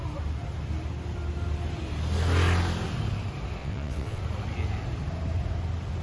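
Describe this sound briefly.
Road traffic: cars and motor scooters running past close by in a steady low rumble.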